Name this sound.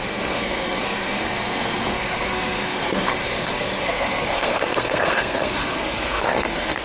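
rustling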